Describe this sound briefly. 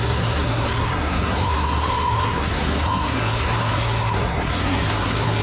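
Hand-held leaf blower being used to blow dust out of a combine harvester. Its pitch drops and rises again over and over as the throttle is let off and opened.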